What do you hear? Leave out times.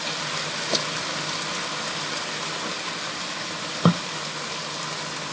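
Chicken strips, onions and capsicum sizzling steadily in a hot skillet as thick satay sauce is poured in from its jar, with three short light knocks along the way.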